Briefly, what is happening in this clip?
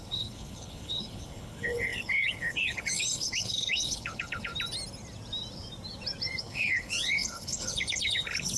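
Several songbirds singing and calling.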